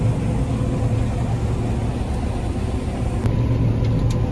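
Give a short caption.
Combine harvester running steadily while harvesting soybeans.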